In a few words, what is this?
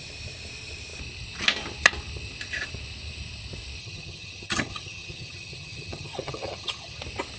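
gas stove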